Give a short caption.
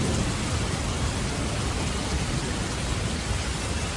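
Steady rain falling on a translucent canopy roof and dripping from its edge, an even hiss.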